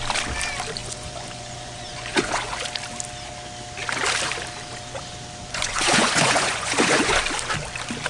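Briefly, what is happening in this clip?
A hooked fish splashing and thrashing at the water's surface beside a boat as it is fought in and landed, in several separate bursts of splashing.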